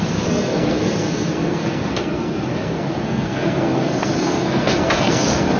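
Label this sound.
subway train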